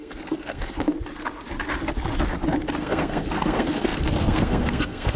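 Electric mountain bike ridden down a rough, steep trail: tyres over rocks and roots, frame and chain rattling in quick knocks, with wind rumbling on the camera mic and getting heavier, and a loud knock near the end.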